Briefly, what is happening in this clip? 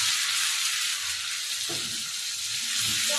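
Rice-flour batter sizzling on a hot non-stick pan as it is poured and spread.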